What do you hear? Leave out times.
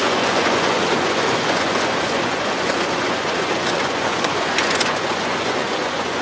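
Steady rain falling on a window pane, an even hiss.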